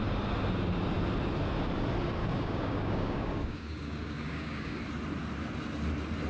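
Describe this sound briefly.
A Hamburg S-Bahn electric train running past close by, a dense rumble with a faint tone falling in pitch.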